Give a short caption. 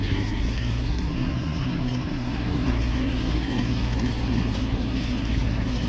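Caterpillar D11 bulldozer's large diesel engine running steadily under load as the dozer pushes soil into a gully.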